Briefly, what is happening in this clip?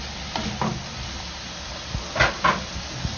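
Liver and chopped peppers sizzling in hot oil in a frying pan, stirred and turned with a wooden spoon.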